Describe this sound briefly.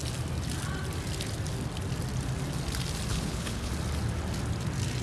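Water from a garden hose splashing and pattering onto a cow's wet hide and the grass during washing: a steady hiss with many small drips and splashes, over a steady low rumble.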